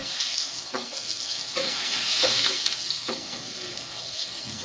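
Hot oil sizzling in a frying pan as a spatula stirs the contents, the spatula knocking and scraping against the pan about once a second. The sizzle swells in the middle.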